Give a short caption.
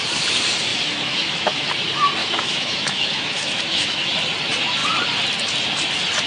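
Outdoor ambience.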